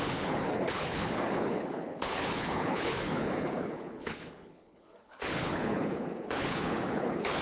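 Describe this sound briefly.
A long string of firecrackers, more than seven metres of them hung from a bamboo pole, going off in rapid, continuous loud cracks.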